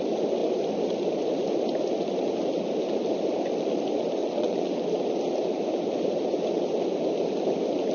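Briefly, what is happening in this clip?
Steady rain falling on a bald eagle's stick nest, an even hiss with a few sharp ticks of single drops.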